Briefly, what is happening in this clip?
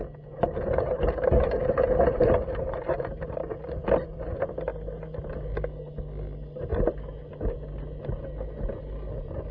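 Underwater sound from a camera inside a crab pot: scattered clicks and knocks against a water hiss.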